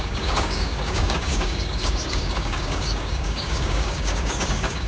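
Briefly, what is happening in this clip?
Diesel locomotive running at speed, heard from inside the cab as a steady low rumble of engine and wheels on the rails.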